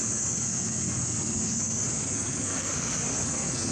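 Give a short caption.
Wind buffeting the microphone: a steady rumbling roar.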